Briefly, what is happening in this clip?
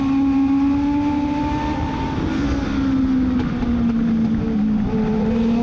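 Legend car's Yamaha four-cylinder motorcycle engine heard from inside the cockpit, running steadily at moderate revs.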